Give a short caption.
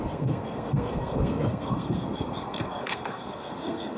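Distant fireworks.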